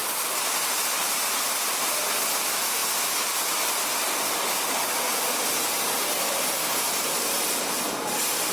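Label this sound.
smoke machine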